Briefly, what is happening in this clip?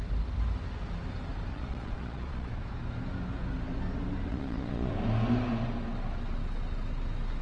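City street traffic.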